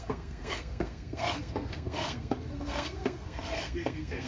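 A knife cutting through a large fish's neck behind the gills to take off the head: short rasping strokes, about two a second, over a low background rumble.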